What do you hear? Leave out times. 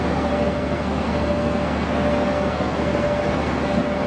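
Israel Railways double-deck electric train at the platform, its electrical equipment running with a steady hum and a constant whine that never changes.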